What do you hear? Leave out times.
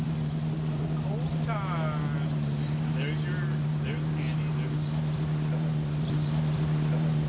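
Boat outboard motor running at low speed.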